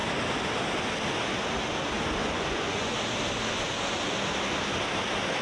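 Steady, loud rush of a tall waterfall, about 70 metres high, in heavy flow, its noise even and unbroken.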